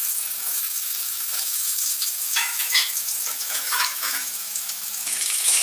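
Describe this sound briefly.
Halved potatoes frying in hot mustard oil in a kadai.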